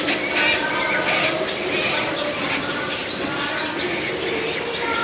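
Birds chirping and calling: many short, high chirps overlapping, with a steadier thin call coming in near the end.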